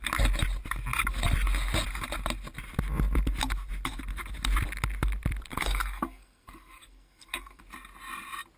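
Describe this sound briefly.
Camera handling noise on an ATV's frame: dense clicking and rubbing as the mount is fastened.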